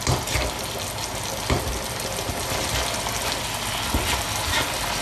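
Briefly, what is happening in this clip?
Ground beef with onion and coriander frying in a nonstick wok with a faint steady sizzle, stirred with a spatula that knocks and scrapes against the pan several times.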